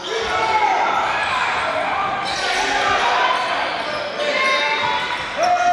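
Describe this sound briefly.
Game sound in an echoing gymnasium: indistinct voices of players and spectators, with a basketball bouncing on the court.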